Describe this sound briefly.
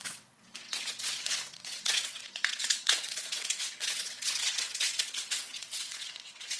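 Thin plastic packaging crinkling and rustling in the hands as a small clear jewelry bag is handled and opened. The crackling is irregular and continues throughout.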